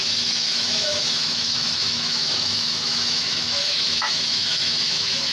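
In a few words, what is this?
frying pan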